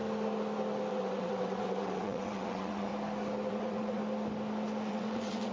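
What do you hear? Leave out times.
City bus cruising steadily, heard from inside: a constant drone and whine from the engine and drivetrain over road noise.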